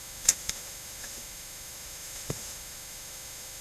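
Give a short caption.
Steady hiss from a trail camera's microphone, with a few faint, short clicks and rustles scattered through as an eastern quoll tugs and chews at a roadkill carcass.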